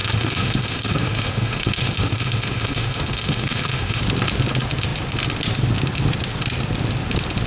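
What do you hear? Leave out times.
Wood logs burning in an open fireplace, crackling with many irregular sharp pops over a steady hiss, with a low steady hum underneath.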